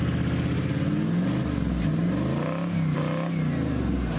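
Four-wheel-drive ute's engine revving, the revs climbing to a peak about three seconds in and then dropping back.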